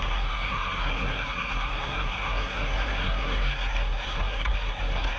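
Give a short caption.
Alumicraft single-seat Class 10 off-road race buggy's engine running at speed, heard on board. Its pitch rises and falls with the throttle over a steady, dense wash of noise.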